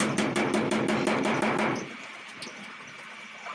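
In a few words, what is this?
pigeon wings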